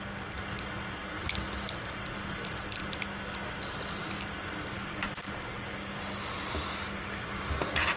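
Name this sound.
prying tool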